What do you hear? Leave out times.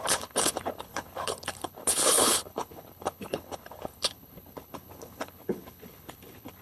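Close-miked eating of saucy stir-fried instant noodles: wet chewing and lip-smacking clicks.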